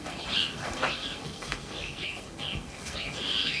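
Small birds chirping faintly: short chirps repeated every half second or so.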